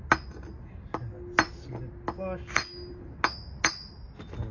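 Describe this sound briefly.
Small hammer tapping a grease seal into a front wheel hub.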